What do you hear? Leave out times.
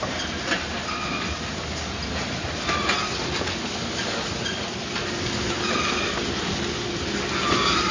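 Wood-chip live-wall bin's drive running: an electric motor turning a roller chain over a large sprocket.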